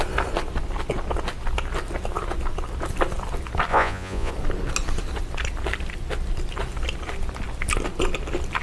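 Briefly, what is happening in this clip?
Close-miked eating of braised kimchi and pork.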